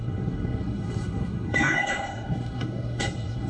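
A heavy piece of broken steel ring gear clanks against metal scrap about one and a half seconds in, with a bright ringing that dies away within a second. A second clink follows right after, and a lighter knock about a second later.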